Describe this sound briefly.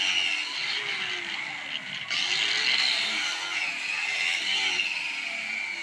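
Electric angle grinder fitted with a sanding disc, running against a wooden beam to smooth it. Its high whine wavers up and down as the disc is pressed and worked along the wood.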